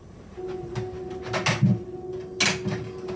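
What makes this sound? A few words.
disc drive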